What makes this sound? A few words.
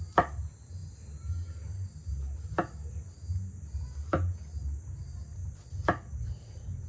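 knife chopping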